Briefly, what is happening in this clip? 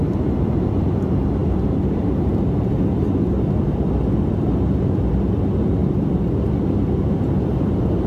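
Jet airliner in cruise flight heard from inside the passenger cabin: a steady, low drone of engines and air rushing past the fuselage.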